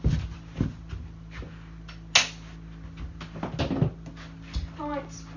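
A few dull thumps from a phone being carried about, then a single sharp click about two seconds in: a light switch being turned off. A low steady hum runs underneath.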